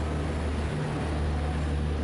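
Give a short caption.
Passenger coaches rolling past on the rails with a dense rumble and rush, over the steady low drone of an idling WDM3D ALCO diesel locomotive close by.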